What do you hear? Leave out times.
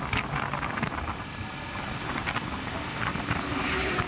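Yamaha motorcycle riding at about 30 to 40 km/h.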